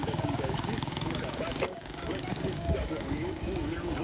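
Street noise heard from a moving vehicle: overlapping voices of people along the road over a running motor-vehicle engine, with one sharp click a little under two seconds in.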